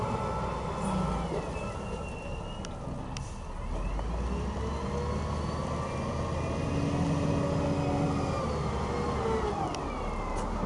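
Wheel loader's diesel engine running under load, its pitch rising and falling several times as it drives with a full bucket of gravel and lifts it high.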